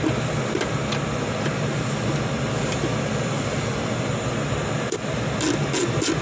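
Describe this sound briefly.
Steady machinery hum in a Dash 8 Q400 cockpit, with scattered sharp clicks and taps from parts being handled.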